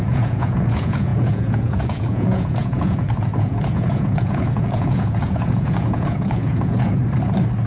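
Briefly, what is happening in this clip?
A pair of horses' hooves clip-clopping on cobblestones at a walk, over the steady low rumble of the cart's wheels rolling on the cobbles.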